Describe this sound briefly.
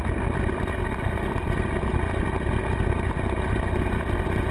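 Kubota tractor's diesel engine running steadily while it drives a rotary cutter (bush hog) that is mowing grass: a constant machinery drone with a few steady whining tones over it.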